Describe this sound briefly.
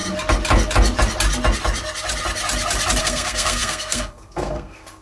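Wire whisk beating a thin tomato-paste sauce in a stainless steel saucepan.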